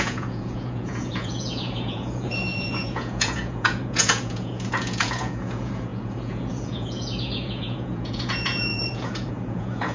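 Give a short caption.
A half-inch torque wrench tightening the cylinder head bolts of a BMW S54 inline-six, with a few sharp metallic clicks as bolts are pulled up to torque, over a steady low hum.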